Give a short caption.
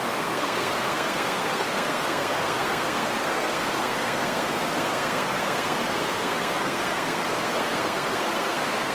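Steady rush of river rapids: whitewater pouring over rocks, a continuous even noise with no breaks.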